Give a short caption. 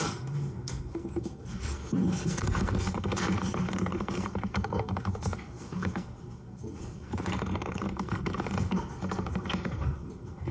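Typing on a mechanical computer keyboard: quick, uneven runs of key clicks with short pauses.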